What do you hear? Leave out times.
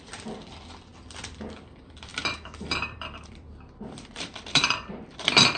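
Ceramic tableware clinking.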